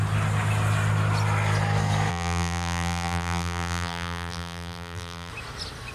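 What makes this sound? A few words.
vehicle engine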